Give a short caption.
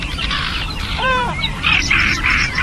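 Birds calling.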